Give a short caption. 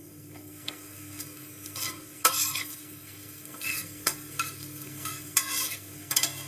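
Cumin seeds and a bay leaf sizzling in hot mustard oil in a non-stick kadai, with a spatula stirring and scraping the pan in a series of short strokes. This is the tempering stage, the cumin just starting to crackle as it fries. A steady low hum runs underneath.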